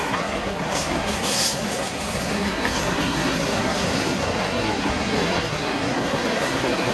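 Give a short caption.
Train passing close by.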